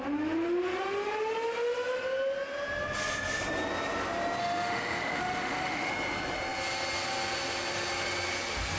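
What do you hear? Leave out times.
Jet engine of a precooler test rig starting up.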